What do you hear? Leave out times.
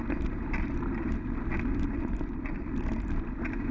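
Bicycle tyres rolling over a sandy dirt trail, heard from a handlebar-mounted GoPro: a steady low rumble with frequent small rattles and clicks as the bike jolts over the ground.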